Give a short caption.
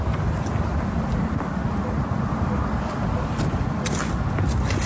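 Footsteps crunching and crackling through dry fallen leaves as someone walks around a parked car, over a steady low rumble.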